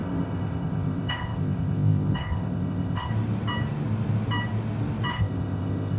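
Otis Elevonic 401 elevator car, modernized, travelling down with a steady low hum, sounding a short floor-passing beep each time it passes a floor: seven beeps about a second apart.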